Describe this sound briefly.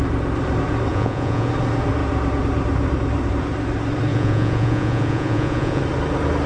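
BMW F 850 GS parallel-twin engine running under way.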